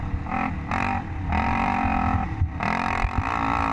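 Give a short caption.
Can-Am DS 450 ATV's single-cylinder four-stroke engine pulling hard across sand.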